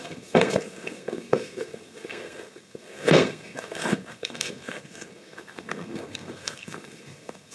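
Scattered rustles, scuffs and clicks of a Nike Zoom Born Ready basketball shoe being worked onto a foot and its laces pulled and tied, with one sharp knock about three and a half seconds in.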